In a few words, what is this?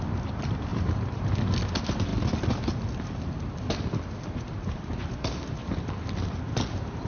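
footsteps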